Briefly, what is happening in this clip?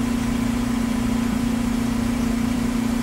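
HIAC 8011+ liquid particle counter running during a sample run.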